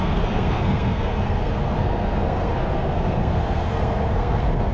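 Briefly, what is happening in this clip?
Steady road traffic noise heard while riding a bike through busy streets, with a constant low rumble and no sudden events.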